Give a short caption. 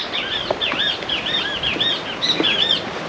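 A songbird singing.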